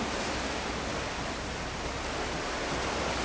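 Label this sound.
waves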